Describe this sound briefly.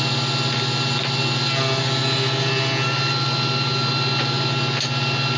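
Table saw switched on and run while small pieces are cut for the seat's corner braces, with passages of heavier noise as the blade cuts.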